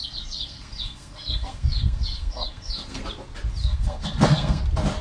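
Chicks peeping: a steady run of short, high chirps that fall in pitch, about four a second. A low rumble comes in about one and a half seconds in, with two brief knocks near the end.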